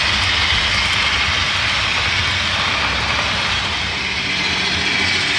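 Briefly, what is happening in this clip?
Model diesel locomotive and freight train running along the track, a steady motor-and-engine hum with wheel noise on the rails.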